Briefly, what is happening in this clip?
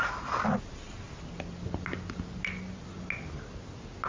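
Close-miked small plastic makeup pots.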